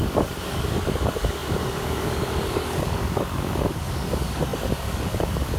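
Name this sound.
motorcycle wind noise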